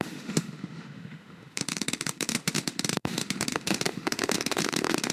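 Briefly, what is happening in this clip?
Aerial fireworks display.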